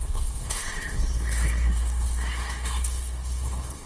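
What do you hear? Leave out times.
A ritual fire in a brick homa pit burning with a steady hiss and many small crackles.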